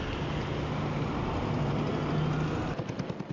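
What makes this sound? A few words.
helicopter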